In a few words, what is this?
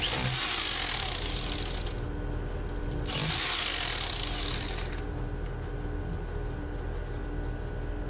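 rotary hammer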